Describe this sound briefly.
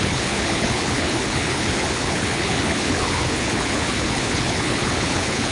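Steady rush of a rocky mountain stream, whitewater cascading over boulders.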